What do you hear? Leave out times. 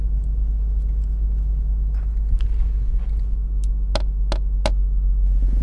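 Steady low rumble of a car's idling engine heard from inside the cabin.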